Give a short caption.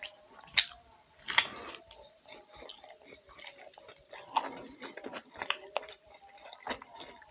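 Close-miked chewing and biting of a soft steamed rice-flour pitha (dumpling), with wet mouth sounds and lip smacks, and a few louder smacks at irregular moments.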